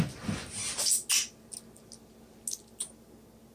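Handling noises: two soft knocks, then two quick scraping rustles just over half a second in, followed by a few faint clicks.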